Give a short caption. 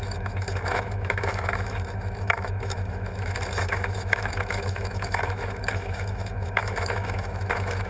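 The self-assembly sculpture's machinery running steadily: a deep hum with a rushing, rattling noise over it as the balls are tossed about in the bowl.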